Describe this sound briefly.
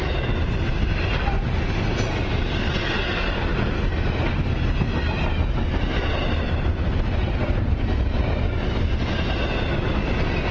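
Double-stack intermodal freight train's loaded well cars rolling past close by: a steady rumble of steel wheels on the rails with an even, repeating clatter.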